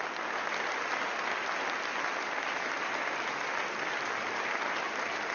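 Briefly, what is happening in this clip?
Audience and choir applauding: dense, steady clapping that holds at an even level throughout.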